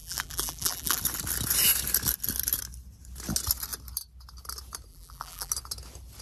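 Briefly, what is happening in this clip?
Cookware and utensil handling during outdoor cooking: a long string of sharp clicks, knocks and scrapes.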